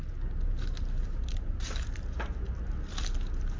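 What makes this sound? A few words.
footsteps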